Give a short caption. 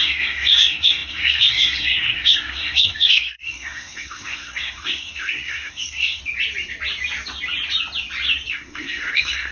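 Red-whiskered bulbuls chirping: a dense run of rapid chirps that breaks off abruptly a few times.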